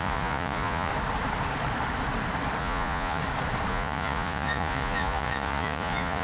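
Steady rush of shallow water in a salmon creek, with gulls calling several times in short, high cries in the second half.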